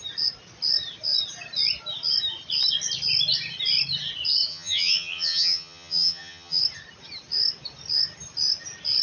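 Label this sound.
cricket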